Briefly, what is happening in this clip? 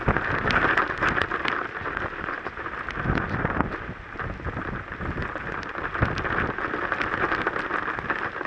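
Heavy rain pelting a car's windshield and body, heard from inside the car, with many sharp drop hits.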